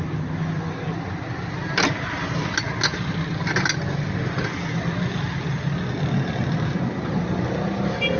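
Steady low rumble of an idling motor vehicle engine, with a few sharp knocks about one and a half, two and a half and three and a half seconds in.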